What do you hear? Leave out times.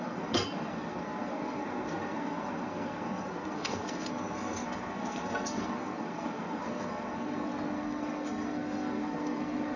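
Scattered clinks and taps of steel pieces and hand tools being handled on a blacksmith's workbench.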